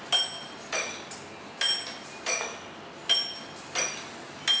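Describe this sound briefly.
A spinning bottle-and-tin-can drawing contraption with pens attached, clinking rhythmically as it whirls over paper.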